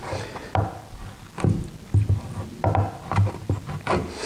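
Paint scraper knocking and scraping along a glued-up wooden cutting-board panel, lifting glue squeeze-out that is still soft: a series of short, irregular scrapes and knocks.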